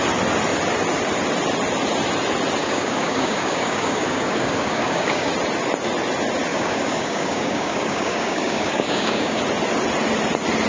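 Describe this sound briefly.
Floodwater of the swollen Godavari river rushing past in a steady, even wash of noise.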